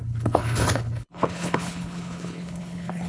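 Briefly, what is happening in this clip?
A cardboard mailer box being handled and its lid opened: soft scrapes, taps and rustling of cardboard and plastic wrap over a steady low hum.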